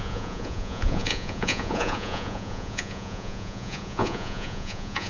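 Sparse, irregular light clicks and clinks of hand tools on metal, over a faint low hum.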